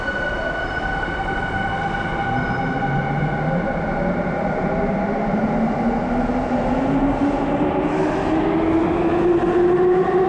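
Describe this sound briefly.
Electric subway train pulling out of the station.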